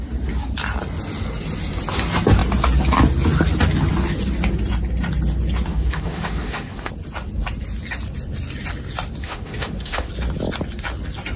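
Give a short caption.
Parma wallaby munching fresh pea shoots: a long run of quick, crisp chewing clicks with the leafy stems rustling as it bites and tugs at them.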